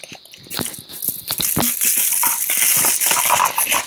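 Kraft paper mailer envelope being handled and pulled open by hand: crinkling and rustling with scattered sharp crackles, the rustling growing denser in the second half.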